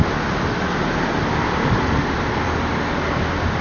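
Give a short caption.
Car driving on a wet town road, heard from inside the cabin.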